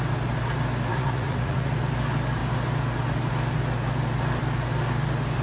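A steady low electric hum with an even hiss over it, from a running fan-type appliance.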